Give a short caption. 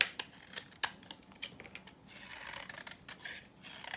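A utility knife shaving slices off a bar of hard, dry vintage soap: crisp, crunchy scraping strokes in quick runs with sharp crackles, broken by short pauses between runs.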